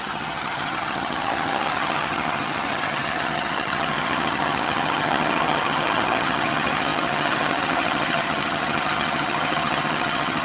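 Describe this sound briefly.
Honda Super Cub 50's small air-cooled single-cylinder four-stroke engine idling steadily, showing the old bike's engine runs.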